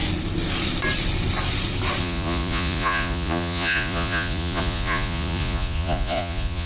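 Wooden spatula stirring fried idli pieces through an onion and capsicum masala in a nonstick kadai, the food sizzling in oil, with irregular clicks and scrapes of the spatula against the pan.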